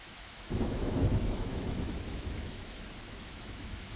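Rumble of thunder rolling in suddenly about a second in and slowly dying away, over a steady hiss of rain.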